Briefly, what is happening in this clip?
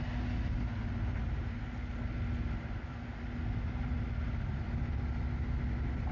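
XCMG XE35U mini excavator's 25 hp diesel engine running steadily under hydraulic load as the machine swings and works its boom and bucket.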